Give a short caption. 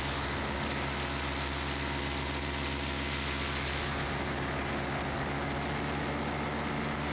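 Paramotor engine and propeller running steadily in cruise flight: a loud, constant-pitch drone with a rush of air over it.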